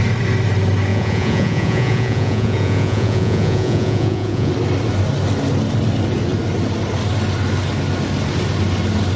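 A pair of Wabtec ES44ACi diesel-electric locomotives running hard and passing close by, their engines droning steadily as they haul an empty freight train up a steep grade. After they pass, the empty ore wagons rumble along the rails behind them.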